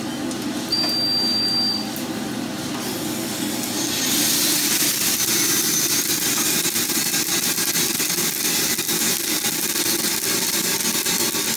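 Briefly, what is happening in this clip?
Diedrich drum coffee roaster running, its motors and fan giving a steady hum.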